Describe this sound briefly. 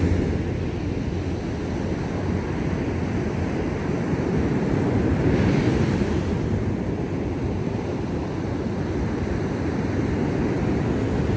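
Ocean waves breaking and washing up a beach.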